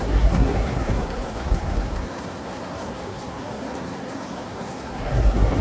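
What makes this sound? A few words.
thunderstorm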